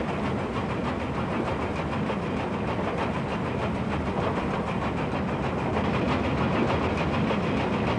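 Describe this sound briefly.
JNR C62 express steam locomotive running at speed: a steady, dense mix of exhaust and wheel-on-rail clatter, growing slowly louder.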